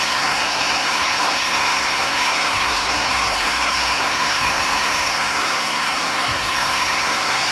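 Handheld hair dryer running steadily on full heat: an even rush of blown air with a faint steady whine from its motor.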